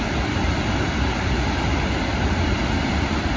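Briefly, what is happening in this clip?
Steady, even rush of falling water from Ohiopyle Falls, a broad waterfall on the Youghiogheny River.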